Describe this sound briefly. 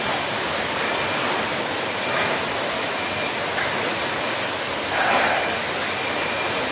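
Steady machine noise of a bottle palletizing line running.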